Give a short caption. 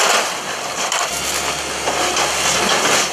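Excavator's demolition grab crushing and tearing at the roof timbers and brick wall of an old building.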